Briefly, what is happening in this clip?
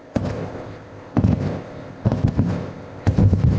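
Aerial firework shells bursting overhead.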